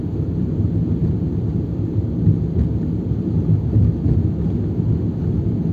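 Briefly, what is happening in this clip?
Steady low rumble of a vehicle driving, the engine and road noise heard from inside the cabin, with a few sharp knocks and rattles.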